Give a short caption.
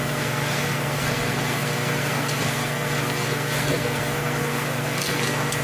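Emerson microwave oven running with light bulbs inside: a steady low hum.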